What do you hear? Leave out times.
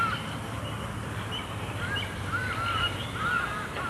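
Bulldog puppies whimpering and squealing in short, high, arching whines, about a dozen of them in irregular clusters, during play.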